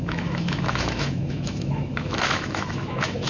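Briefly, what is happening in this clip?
Baking paper crinkling and rustling in irregular crackles as hands lift it and roll a sponge cake up inside it.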